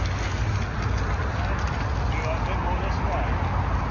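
Steady outdoor background noise with a low rumble, and faint voices talking in the distance about halfway through.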